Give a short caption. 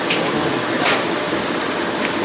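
A few sharp clicks and taps from handling a flat-screen TV and its cables on a workbench.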